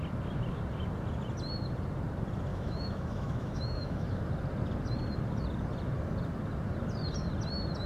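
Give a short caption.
Birds giving short, high chirps, some in quick runs of two or three, over a steady low outdoor background noise.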